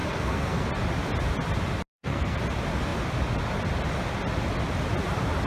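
Steady roar of a huge waterfall, the Horseshoe Falls at Niagara, pouring over its brink. The sound cuts out completely for a split second about one and a half seconds in, then carries on as before.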